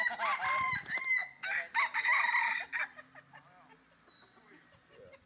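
A rooster crowing once, a loud crow lasting about three seconds.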